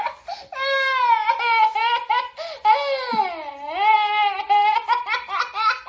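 A toddler laughing hard: high-pitched squealing laughs in runs of short bursts, with a brief pause near the end.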